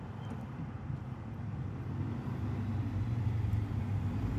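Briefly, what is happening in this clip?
Engine and road noise heard inside a car's cabin as the car pulls away from a stop and drives on.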